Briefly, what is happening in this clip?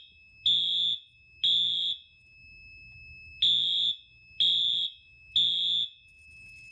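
A Fire-Lite BG12L pull station is pulled with a sharp click.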